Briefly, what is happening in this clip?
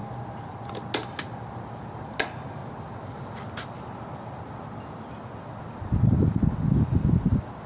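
Insects trilling steadily at a high pitch over the quiet, steady hum of a Panasonic F-1208 12-inch oscillating table fan running.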